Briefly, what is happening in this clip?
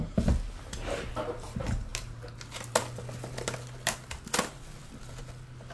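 Football trading cards and their pack wrappers being handled: a string of sharp clicks and crinkles as cards are shuffled, stacked and a pack is torn open.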